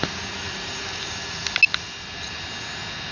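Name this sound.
hum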